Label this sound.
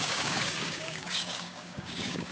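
water sloshing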